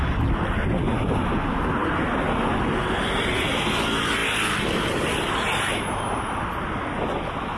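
Road traffic passing close by on a busy bridge road: cars and trucks going past with tyre and engine noise, swelling as each vehicle passes. The loudest pass is right at the start, with another about four and a half seconds in.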